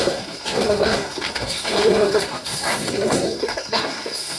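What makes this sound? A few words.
dog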